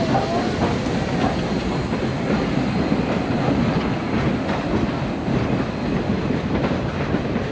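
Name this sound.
steam train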